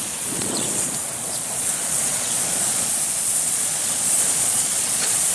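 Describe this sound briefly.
A steady high hiss that swells and fades a little.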